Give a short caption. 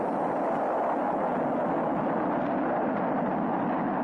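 Rocket-style exhaust of a lift cabin blasting off: a loud, steady rushing noise.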